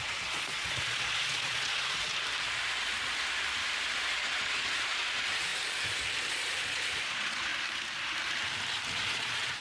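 HO scale model trains rolling along the track: a steady rushing hiss of wheels on rails with a faint low motor hum, cutting off suddenly near the end.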